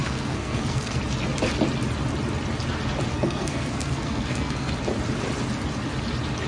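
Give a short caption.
Starch-coated chicken wing pieces deep-frying in a wok of hot oil, a steady sizzle and crackle of bubbling oil. A metal ladle knocks and clinks against the wok now and then, over a low steady hum.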